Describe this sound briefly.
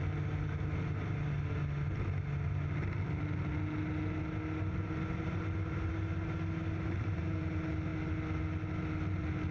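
Motorcycle engine running at a steady cruising speed, its pitch drifting gently up and down, over a constant rush of wind and road noise.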